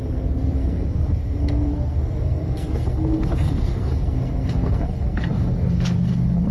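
Low steady rumble of distant road traffic, with a few faint clicks.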